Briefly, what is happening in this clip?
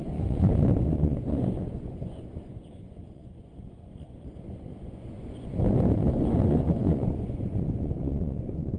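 Wind rushing over the microphone during a paraglider flight.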